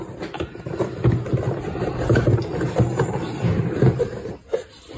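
Cardboard game-box lid being worked off its base by hand: irregular rubbing and scraping of card on card, with a few soft knocks.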